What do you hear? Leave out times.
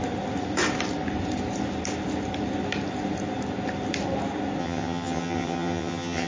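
Hands squishing and squeezing a wet stuffing mixture for mahshi, with a few sharp little clicks scattered through, over a steady low hum.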